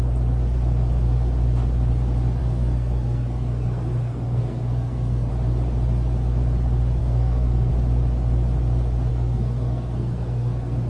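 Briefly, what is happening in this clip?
Steady low hum.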